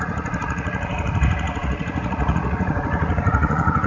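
A faint small engine running steadily with a rapid, even putter.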